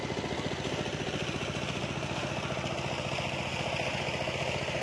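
An engine running steadily at an even, unchanging speed.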